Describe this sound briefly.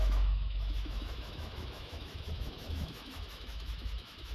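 Wet sandpaper rubbing back and forth over the primed body panels of an Audi A6, in repeated scrubbing strokes.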